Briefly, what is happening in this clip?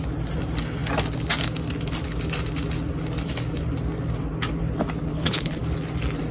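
Dog paws shifting on loose pebbles: scattered crunches and clicks of stones, a few louder ones among them, over a steady low background.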